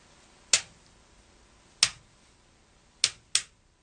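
Four sharp clicks from a front-panel switch of a 1947 Sylvania Type 132 tube oscilloscope being worked by hand: one about a second in, one at two seconds, and two close together near the end.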